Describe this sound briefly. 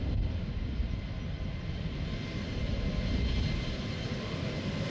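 Airbus A321neo jet engines at takeoff power.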